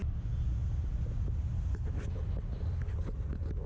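Wind buffeting the microphone of a handheld action camera: a loud, steady low rumble that starts abruptly a moment in, with a few light handling clicks.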